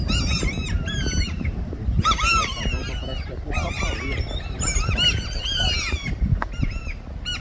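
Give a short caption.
A large feeding flock of terns (the river 'gaivotas') calling over and over in many short, harsh, overlapping cries as they circle over fish at the water's surface. A low rumble of wind on the microphone runs underneath.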